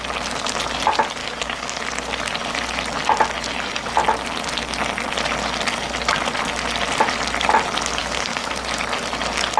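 Braised chicken and vegetables sizzling and bubbling in a shallow pan, with scattered clicks of metal tongs against the pan as the potatoes are turned gently.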